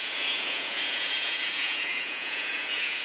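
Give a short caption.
Freight train of double-stack intermodal well cars rolling past, its steel wheels on the rails making a steady, high rushing noise.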